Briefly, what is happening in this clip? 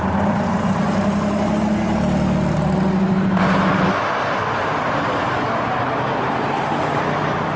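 A Pontiac GTO's V8 running steadily at low speed as it pulls away.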